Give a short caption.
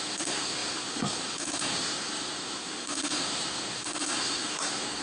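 Computer mouse and keyboard clicks: short, faint clicks, some single and some in quick runs of two or three, over a faint steady hum.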